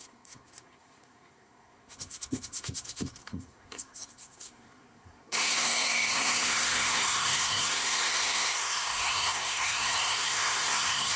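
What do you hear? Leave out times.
Paint being scraped off a diecast toy car body with a stick, in bursts of short scraping strokes with pauses.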